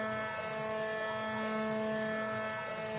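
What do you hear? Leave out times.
CNC router running an adaptive clearing toolpath: a steady spindle whine with stepper motors whirring underneath, their pitch rising and falling as the axes change speed.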